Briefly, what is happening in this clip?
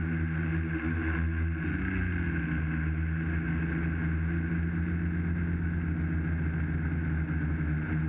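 Quadcopter's electric motors and propellers whirring steadily, heard up close from the GoPro mounted on the craft.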